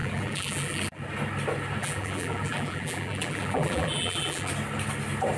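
Kittens playing on a tiled floor: a few faint taps and scuffs over a steady low room hum.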